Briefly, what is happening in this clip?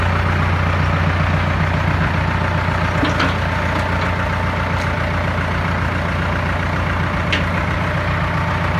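Engine idling steadily to power a Foster DP2 backhoe.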